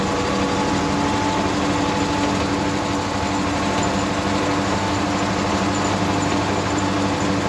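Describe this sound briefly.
Farm tractor engine running steadily under load while the tractor pulls through potato rows. It is heard from the driver's seat, right behind the upright exhaust pipe.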